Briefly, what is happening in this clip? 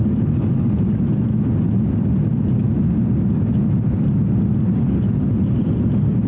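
Inside the cabin of an Airbus A330-300 in its climb after takeoff: a steady, unchanging low rushing noise of its Rolls-Royce Trent 700 engines and the airflow over the fuselage.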